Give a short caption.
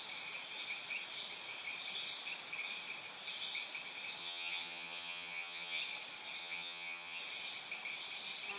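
Steady, high-pitched chorus of insects, several trilling at once at different pitches.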